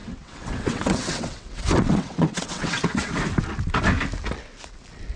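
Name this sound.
footsteps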